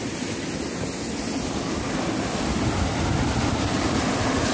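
Steady rushing of the water stream that flows under a traditional water mill and turns its grinding stone, getting slightly louder toward the end, with wind buffeting the microphone.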